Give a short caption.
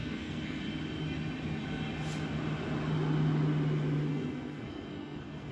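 LHB passenger coaches of an Indian express train passing close by, a steady rolling rumble with a low hum.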